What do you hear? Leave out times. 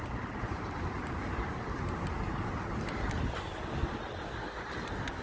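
Outdoor noise with wind rumbling on the phone microphone and a few light knocks of handling early on.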